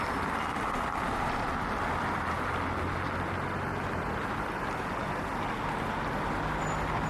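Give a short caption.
Street traffic: cars passing one after another in a steady wash of tyre and engine noise that swells and fades several times.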